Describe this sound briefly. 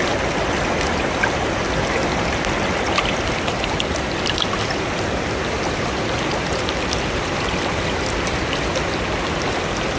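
Steady rush of river current.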